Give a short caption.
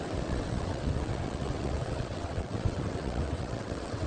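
Steady rushing of a swollen, muddy river in flood, with wind rumbling on the microphone.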